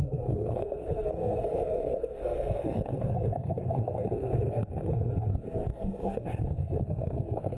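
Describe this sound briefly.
Scuba divers' regulator bubbles gurgling underwater, heard through a submerged camera. The sound is muffled and continuous.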